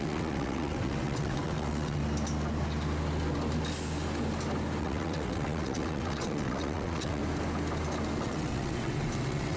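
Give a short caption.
In-cab sound of a 1991 Ford L9000 diesel plow truck under way: a steady engine drone under a continuous rushing rumble as the plow pushes snow along the road.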